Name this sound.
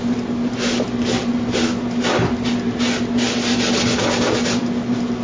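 rag wiping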